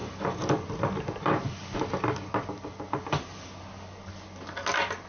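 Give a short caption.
K'nex plastic rods and connectors clicking and rattling as they are handled and snapped together, in an irregular scatter of small clicks.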